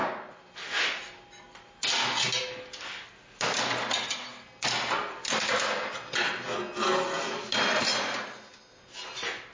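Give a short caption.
Hammer striking steel angle iron clamped to a checker-plate step in a bench vise, beating its flange over the plate's edge, the steel ringing with each blow.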